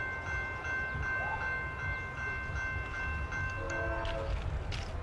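Railroad crossing bell ringing at an even rhythm of about two strokes a second over a low rumble. The bell stops about four seconds in.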